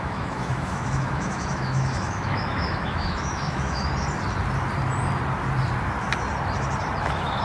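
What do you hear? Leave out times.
Steady outdoor background rush.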